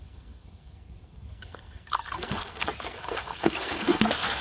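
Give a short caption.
Lake water sloshing and splashing as a big carp is released from a sling at the water's edge.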